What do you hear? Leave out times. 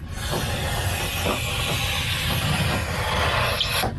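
Utility knife blade dragged through 2-inch foam insulation board along a plywood straightedge.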